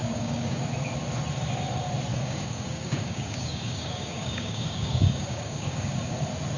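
Steady outdoor insect calling over a low background hiss, with one soft low thump about four and a half seconds in.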